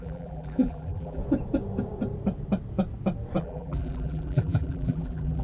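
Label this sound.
laughter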